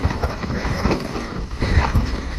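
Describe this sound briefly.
Mountain bike riding fast down a dirt singletrack: tyres rumbling over the ground, with irregular knocks and rattles of the bike over bumps and roots.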